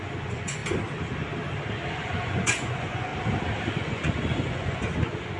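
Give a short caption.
Metal spatulas tapping and scraping on the steel cold plate of a rolled ice cream counter: sharp clicks at irregular intervals.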